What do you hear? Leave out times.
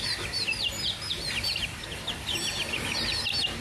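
Young bantam chicks peeping over and over in short, high, falling notes. In some stretches a low, steady hum plays under them and is the loudest sound.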